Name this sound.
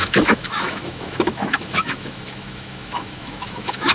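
drill press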